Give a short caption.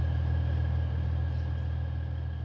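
Batara Kresna diesel railbus running with a steady drone and low rumble.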